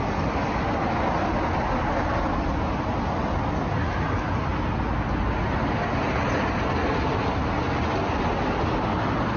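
Steady city street ambience: road traffic running continuously, with no single event standing out.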